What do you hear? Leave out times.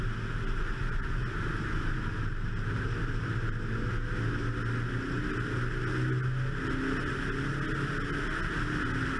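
BMW 2002's engine running hard at track speed, its pitch drifting up and down with throttle and gear changes, over a constant rush of wind.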